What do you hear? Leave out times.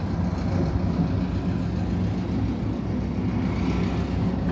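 Heavy trucks and machinery running on a construction site: a steady low engine rumble with a few short hisses.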